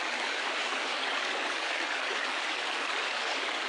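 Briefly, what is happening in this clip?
Shallow rocky stream running over stones and small riffles.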